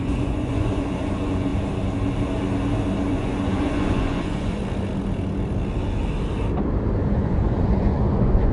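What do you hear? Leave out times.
Steady rush of wind and tyre noise from a bicycle rolling through city streets.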